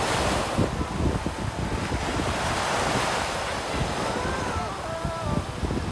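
Small waves washing up and breaking on a sandy beach, with wind buffeting the microphone.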